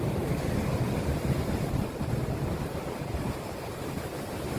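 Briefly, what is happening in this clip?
Rough sea surf breaking and washing over shore boulders: a continuous rush of foaming water, with wind buffeting the microphone.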